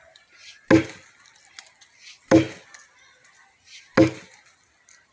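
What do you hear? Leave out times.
An axe chopping into a thick log.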